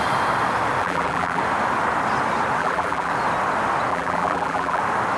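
Steady, even outdoor background hiss with a few faint high chirps; no distinct sound from the exercise itself.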